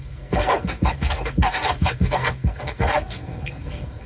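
Felt-tip marker writing on paper on a clipboard: a quick run of short scratching strokes that stops about three seconds in.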